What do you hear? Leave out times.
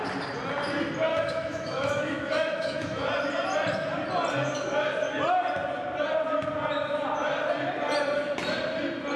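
Live basketball play in an echoing gym: a ball dribbling and bouncing on the hardwood floor in quick knocks, under steady voices and shouts from players and the crowd.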